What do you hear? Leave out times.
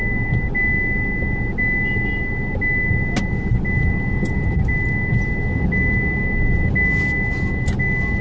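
Vehicle horns honking in a slow traffic jam, heard from inside a car.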